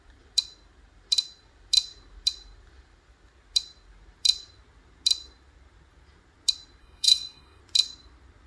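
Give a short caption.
Light, sharp clicks at an uneven pace, about fifteen in all, as settings are tapped through on the DJI Pocket 3's touchscreen.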